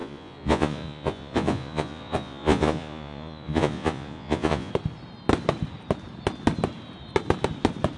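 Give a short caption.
Fireworks finale barrage.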